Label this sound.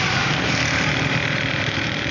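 engine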